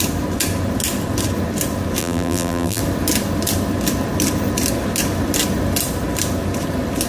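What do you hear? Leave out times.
Hand pepper grinder being twisted.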